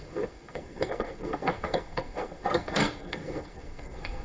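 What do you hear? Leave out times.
Metal portafilter of a Zelmer ZCM7255 espresso machine being handled and fitted into the group head: a string of irregular clicks and knocks.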